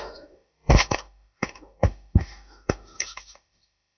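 A series of sharp metallic clicks and knocks, about seven in two and a half seconds and loudest about a second in, as a riveted steel angle piece and hand tools are handled and set down on a workbench.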